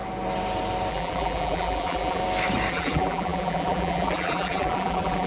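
Carpet-cleaning machine running with a steady whine, and a hiss that swells and fades a few times as it sprays and extracts on the stained carpet.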